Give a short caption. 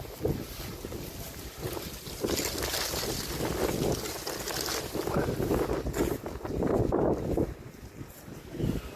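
Wind buffeting the microphone, an uneven low rumble that rises and falls in gusts.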